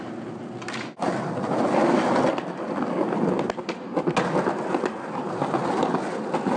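Skateboard wheels rolling on concrete pavement, with several sharp clacks of the board striking the ground.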